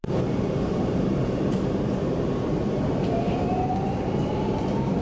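Shanghai Metro Line 9 train running, heard from inside the car: a steady rumble of wheels and running gear that cuts in a moment after the start. About three seconds in, a thin electric motor whine rises steadily in pitch as the train gathers speed.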